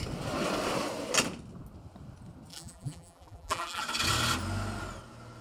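USPS delivery truck's engine being started: a sudden burst of noise about three and a half seconds in, then a steady low idle hum. A louder noisy stretch with a sharp click at each end comes earlier, from about half a second to nearly one and a half seconds in.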